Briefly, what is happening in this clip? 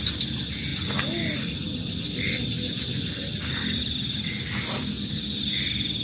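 Crickets trilling steadily at night.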